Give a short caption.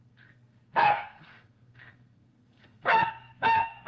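Medium-sized dog barking in short volleys of one to four sharp barks.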